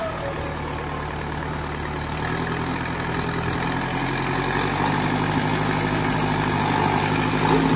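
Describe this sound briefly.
LiuGong backhoe loader's diesel engine running steadily.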